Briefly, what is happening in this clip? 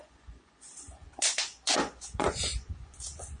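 Handling of a phone's cardboard box and packaging.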